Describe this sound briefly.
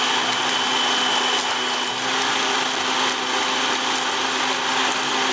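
Kenwood food processor motor whipping instant coffee, sugar and hot water into foam.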